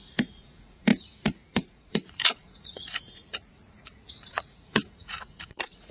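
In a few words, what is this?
metal probe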